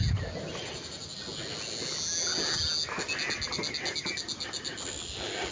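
Insects calling in high-pitched vegetation chorus: a steady buzz, then a fast pulsing trill of about ten pulses a second for a couple of seconds past the middle.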